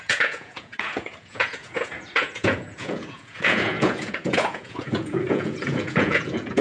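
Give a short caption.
Husked coconuts being tossed by hand into bamboo baskets and knocking against one another, a steady run of irregular hard knocks with a stretch of heavier thumps.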